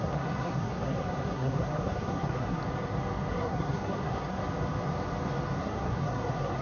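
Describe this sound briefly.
Steady background hum and hiss of the workbench room, with no distinct events.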